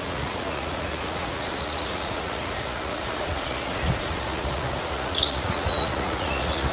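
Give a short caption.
Songbirds calling in short, scattered phrases over a steady outdoor hiss.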